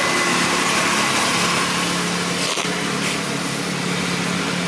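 Steady hum of distant road traffic, with one short sharp sound about halfway through.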